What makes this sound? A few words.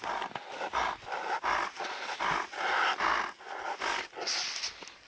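dog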